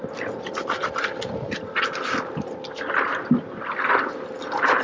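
Fillet knife slicing through a large snapper's flesh and skin on a cooler lid: wet, squishy cutting strokes, about four, with light ticks and one soft knock partway through.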